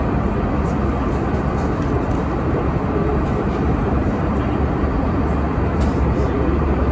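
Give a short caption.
Airliner cabin noise in flight: a steady low drone of engines and airflow.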